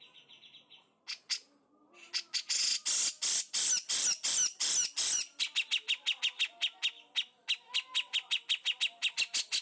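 Grey-cheeked bulbul (cucak jenggot) calling: a quick trill, then a loud stretch of harsh, rasping rapid calls lasting about three seconds, then a fast run of short, sharp repeated notes, about five or six a second.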